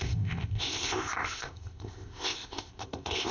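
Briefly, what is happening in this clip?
Sheets of a 6x6 patterned scrapbook paper pad rustling as they are flipped over one after another, several short rustles with light ticks from the paper edges.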